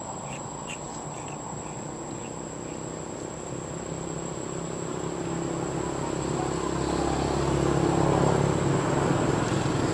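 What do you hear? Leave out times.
Steady high-pitched insect drone over a wash of outdoor background noise.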